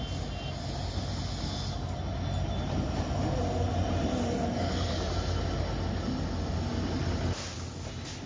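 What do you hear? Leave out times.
A diesel-electric locomotive hauling a passenger train into a station.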